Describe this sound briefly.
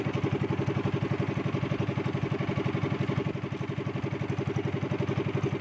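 Engine of a small motorised outrigger boat running steadily, with a fast even firing beat.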